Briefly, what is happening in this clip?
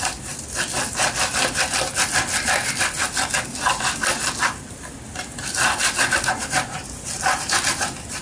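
Hard-boiled egg whites grated on a metal box grater: quick runs of soft, rapid scraping strokes with a few short pauses.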